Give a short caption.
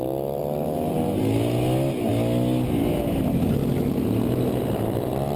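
KTM 525 single-cylinder four-stroke supermoto engine at race pace, its pitch climbing through each gear and dropping at the shifts and as it slows for corners, over and over.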